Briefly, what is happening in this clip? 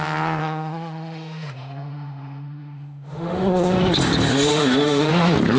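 Rally car engines revving hard, the pitch climbing and falling again and again through gear changes and throttle lifts.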